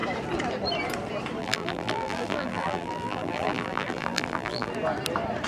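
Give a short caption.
Indistinct chatter of several people talking at once, with no clear words, and scattered sharp clicks throughout.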